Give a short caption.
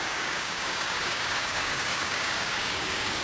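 O-scale Lionel model trains running on three-rail track, a steady rushing rumble of wheels and motors.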